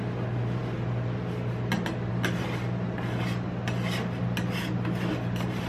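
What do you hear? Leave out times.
A metal spatula scraping leftover ice cream across the frozen metal plate of a rolled-ice-cream machine.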